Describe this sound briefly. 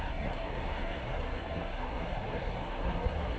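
Passenger train running at speed, heard from inside the carriage: a steady rumble of wheels on the rails.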